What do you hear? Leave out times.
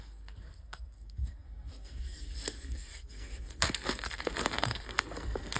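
Soft gym chalk blocks dusted with baby powder being squeezed and crumbled by hand.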